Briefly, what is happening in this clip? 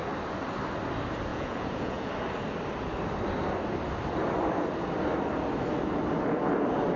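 Jet engine noise from a formation of nine BAE Hawk Mk132 jet trainers.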